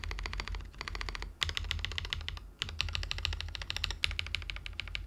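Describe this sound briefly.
Akko PC75B mechanical keyboard with factory-lubed Akko CS Wine Red switches, typed on at speed in stock form: a dense run of keystrokes with a few short pauses. The sound is very muted, with no spring ping or case resonance.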